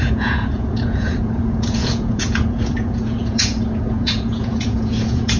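Eating sounds from a pounded apple salad: crisp chewing crunches and a spoon scraping and clicking in a glass bowl, heard as a scattering of faint, short crackles and clicks over a faint steady hum.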